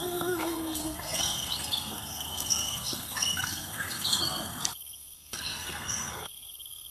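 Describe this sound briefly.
Birds chirping and calling over a noisy background.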